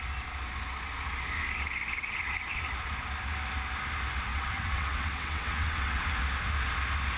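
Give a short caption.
Racing kart engine running at speed, with wind rumbling on the microphone.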